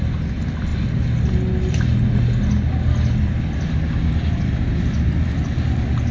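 Steady low drone of a distant engine running without a break.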